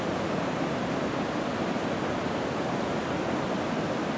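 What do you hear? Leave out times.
Whitewater rapid at release flow: a loud, steady rush of water pouring over a rock ledge.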